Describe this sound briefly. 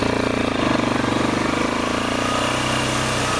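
Quad ATV engine running under changing throttle, its pitch rising and falling as it rides, heard from on board the moving quad.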